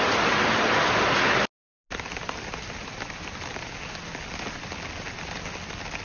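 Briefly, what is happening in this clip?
Steady rain falling.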